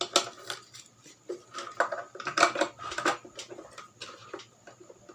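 Light plastic clicks, taps and rustling as a Bluetooth MP3 decoder board and its wires are handled and pressed into a plastic speaker housing; the taps come thick in the first four seconds, then thin out and grow faint.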